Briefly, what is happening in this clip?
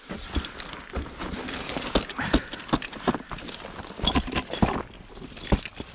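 Ice-climbing gear at work: irregular sharp knocks of ice tools and crampons striking ice, with scraping and the clink of metal gear in between.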